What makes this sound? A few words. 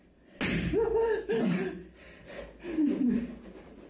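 thump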